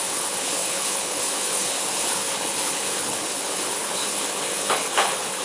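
Banana slices sizzling in melted butter in a frying pan, a steady hiss, as a spatula turns them; the spatula knocks against the pan twice about four and a half seconds in.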